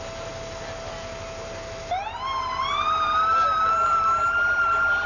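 Fire engine siren starting up about one and a half seconds in, rising in pitch and then holding high, over a steady tone and a low rumble of idling engines.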